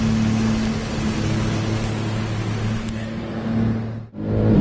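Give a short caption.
Sea-Doo jet ski engine.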